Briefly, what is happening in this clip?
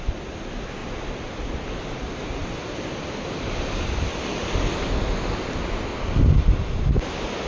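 Sea surf washing over rocks at the foot of the cliff, a steady rushing noise.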